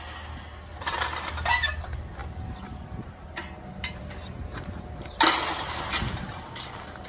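Metal clicks and rattles from a wire-mesh garden gate and its latch being handled, mixed with scuffing footsteps on dry ground. There is a noisy rattle ending in a sharp click about one and a half seconds in and a louder sudden scrape a little past halfway.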